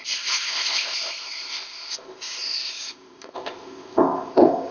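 Hissing in two spells, a longer uneven one and then a short steady one that starts and stops sharply, as rust stopper is applied to the drive motor's tapered shaft. Then a few metal clunks as the cast sprocket hub is slid onto the shaft, the loudest near the end.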